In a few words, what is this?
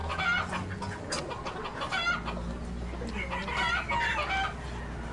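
chicken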